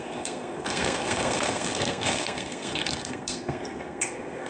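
Boiled crawfish shells being cracked and peeled by hand close to the microphone: a run of irregular crackles and sharp clicks.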